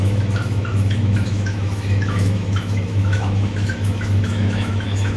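Water dripping and plinking, several drips a second, over a steady low hum.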